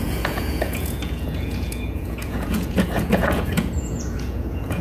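Small clicks and scratching of pliers and fingers squeezing the plastic locking tabs of a mower engine's shutoff cable to work it out of its bracket, with a cluster of clicks about three seconds in.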